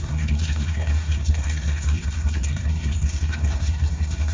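Room tone: a steady low hum with faint, scattered small ticks and clicks.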